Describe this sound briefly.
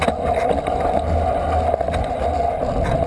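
Engine of an off-road motor vehicle running steadily as it rides over a rough dirt trail, with knocks and rattles from the bumpy ground.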